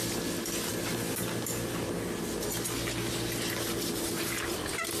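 Dishes being washed by hand: faint clicks and clinks of dishes being handled over a steady low hum, with a few sharper clinks about five seconds in.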